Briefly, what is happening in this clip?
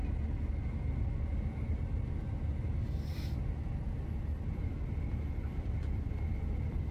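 Steady low drone of a semi-truck's engine and road noise, heard inside the cab at highway speed.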